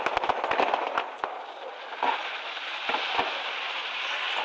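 Fireworks display going off in a rapid string of sharp cracks and bangs for about the first second and a half, then a steady dense hiss with only occasional cracks.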